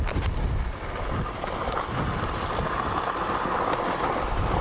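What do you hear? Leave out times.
Suzuki DRZ400S single-cylinder four-stroke engine running steadily while the bike is ridden.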